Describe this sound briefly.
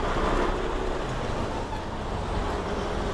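Steady road and wind rush from a Kymco Xciting S400i maxi-scooter riding in city traffic. Its engine is running, and other vehicles can be heard around it. A deep, even rumble of wind on the microphone dominates, and fainter engine tones rise and fall under it.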